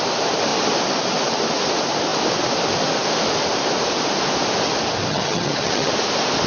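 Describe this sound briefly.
Waterfall rushing steadily, a loud even noise of falling water.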